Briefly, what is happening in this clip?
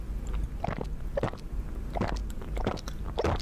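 Close-miked chewing and biting of braised meat and rice, with many short, irregular wet mouth clicks and smacks. A steady low hum runs underneath.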